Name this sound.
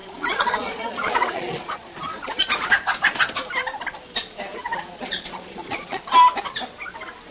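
chicken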